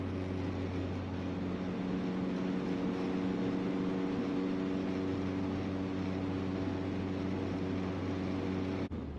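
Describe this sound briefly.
Cabin drone of a G23-swapped Honda Civic cruising at 2000 rpm in 5th gear: a steady, even engine hum with a deep low note. The drone comes from an exhaust leak at the V-band flange.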